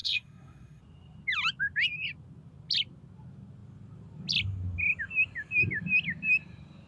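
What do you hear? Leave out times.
Oriental magpie-robin (kacer) singing.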